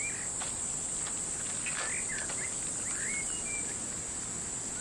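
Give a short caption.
Outdoor ambience of insects droning steadily in a high, even pitch, with birds chirping in short rising and falling notes several times.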